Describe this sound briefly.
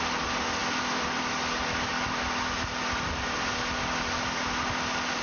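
Boat's outboard motor running steadily at towing speed, a constant drone, with wind rumbling on the microphone.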